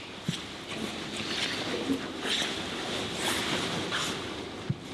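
Jiu-jitsu gi fabric rustling and bodies shifting on a foam mat as two grapplers wrist-fight, in uneven swells of scuffing, with a short sharp knock about four and a half seconds in.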